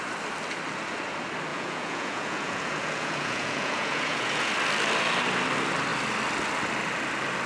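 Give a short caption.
Street traffic.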